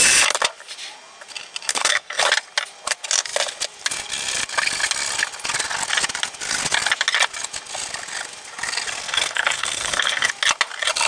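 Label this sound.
wire brush drill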